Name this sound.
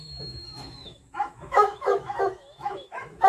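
dog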